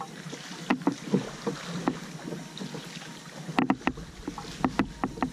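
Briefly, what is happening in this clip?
Kayak being paddled: the paddle blades dip and splash in the water at uneven intervals, with a few sharper knocks, over a steady background hiss.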